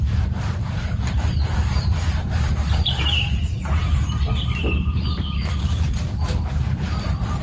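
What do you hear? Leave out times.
A fixie bicycle being scrubbed by hand during a wash: a continual run of short rubbing strokes. Birds chirp in the background.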